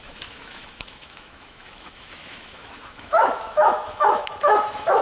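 A hound barking treed at a black bear up a pine: five quick, loud barks in a row starting about three seconds in. This is the sign the hounds are holding the bear up the tree.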